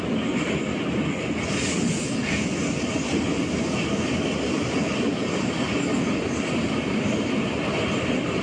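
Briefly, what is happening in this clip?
Metro train heard from inside the passenger car.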